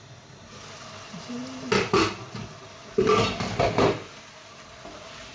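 Metal spatula clattering and scraping against a cooking pot in two short bouts about a second apart, with the pot's glass lid handled, while the chickpeas in tomato masala sizzle steadily in the oil underneath.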